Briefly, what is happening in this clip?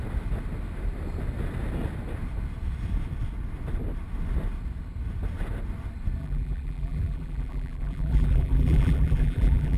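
Wind rushing over the microphone of a camera on a moving motorcycle, with the bike's running and road noise beneath.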